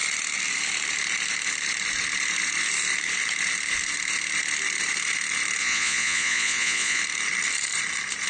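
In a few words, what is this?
Stirling engine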